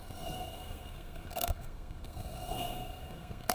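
Kinetic sand crunching and crackling as a blade slices down through a packed cone of it, with a few sharp clicks about two seconds in and again near the end.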